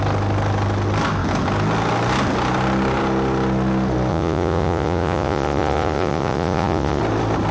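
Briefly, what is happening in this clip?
Peugeot XU9J4 1.9-litre 16-valve four-cylinder running with no exhaust attached, loud and a little rough.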